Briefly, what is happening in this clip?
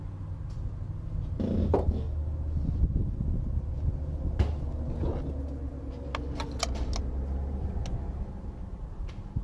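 Hand tools working at an engine's ignition coil as a spark plug is taken out: a screwdriver and a ratchet clicking and tapping in irregular runs.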